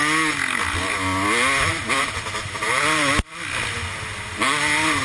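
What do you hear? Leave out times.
Kawasaki dirt bike engine on the throttle through a twisty trail, its pitch climbing and falling again and again with shifts and throttle changes, with a few brief sudden cuts. A steady rush of wind on the helmet-mounted microphone runs underneath.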